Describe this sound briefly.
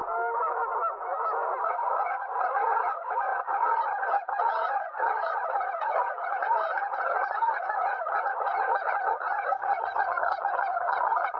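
A large flock of geese honking continuously, many calls overlapping.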